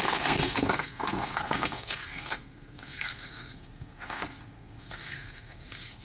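Paper and card ephemera crinkling and rustling as hands pick it up and shuffle it, busiest in the first second, then sparser crackles.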